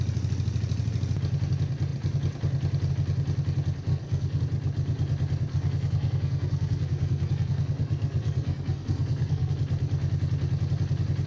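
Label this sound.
ATV engine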